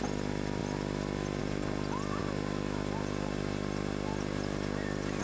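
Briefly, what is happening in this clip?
A steady low drone with many even overtones, unchanging throughout, with faint thin wavering sounds above it.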